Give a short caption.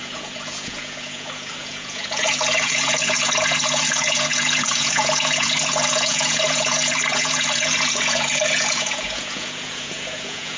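Water in a terrapin tank.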